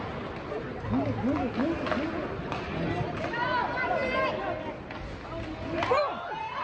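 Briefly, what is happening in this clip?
Ice hockey arena sound: indistinct spectator voices and shouts over the rink's echoing background, with scattered sharp knocks of sticks, puck and boards.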